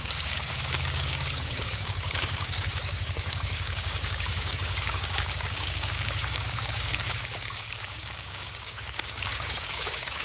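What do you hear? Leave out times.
A mass of hybrid magur catfish feeding in shallow water, thrashing and splashing against one another: a dense, steady churning and crackle of water, over a low rumble.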